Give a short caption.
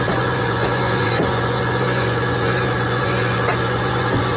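Electric wood lathe running with a steady motor hum while a hand-held turning tool cuts a spinning wooden spindle.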